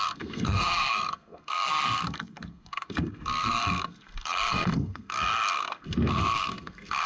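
Fishing reel being wound in by hand, a short whirr of the gears with each turn of the handle, repeating steadily a little over once a second.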